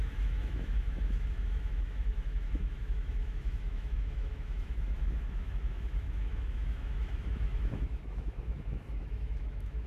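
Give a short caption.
Steady low rumble of the high-speed ferry Santorini Palace's engines, heard from its open deck while it manoeuvres into harbour, mixed with wind buffeting the microphone.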